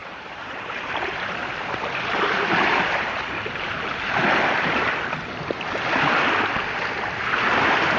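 Water washing and splashing in swells about every one and a half to two seconds, fading in at the start.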